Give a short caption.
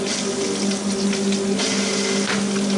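Aquarium water trickling and splashing, as from a filter return, over a steady low hum.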